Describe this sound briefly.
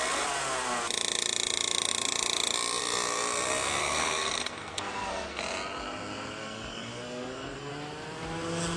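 Two-stroke racing kart engine running and being revved, its pitch rising and falling.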